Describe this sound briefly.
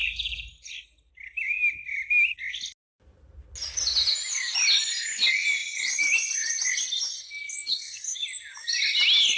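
Recorded birdsong played back by a children's sound book's built-in sound module. Two short bursts of chirping come first.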